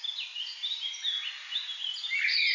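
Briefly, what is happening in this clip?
Birdsong.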